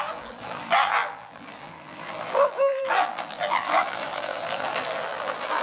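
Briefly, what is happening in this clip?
A pack of small terriers, Scottish terriers with a Jack Russell and a Sealyham, barking and yapping in play.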